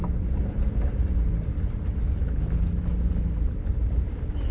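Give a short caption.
Inside a camper van driving on a gravel road: a steady low rumble of tyres and engine.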